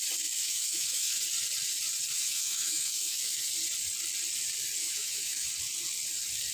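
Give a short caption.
Chicken kababs sizzling in melted butter in a nonstick grill pan.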